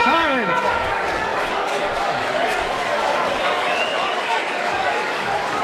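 Boxing ring bell struck once at the end of the round, ringing out and fading over about a second. Crowd noise and shouting carry on underneath.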